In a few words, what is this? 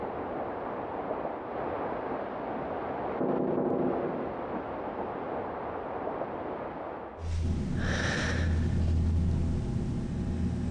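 breathing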